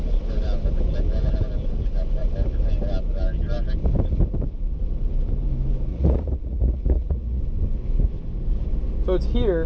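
Engine and tyre noise heard inside a BMW's cabin while it is driven hard, a steady low drone throughout, with faint voices over it.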